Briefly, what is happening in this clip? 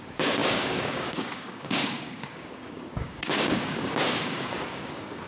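Aerial fireworks bursting overhead.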